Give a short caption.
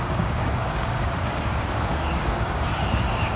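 Hoofbeats of a horse being ridden round a hunter course.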